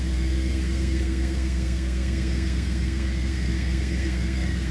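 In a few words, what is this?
car engine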